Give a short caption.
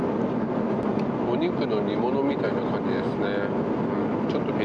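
Steady cabin roar of an Airbus A350-900 airliner in flight, with a few light clicks of a fork on tableware.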